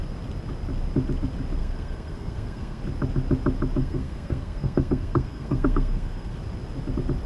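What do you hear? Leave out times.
Male northern cardinal feeding at a hanging seed feeder.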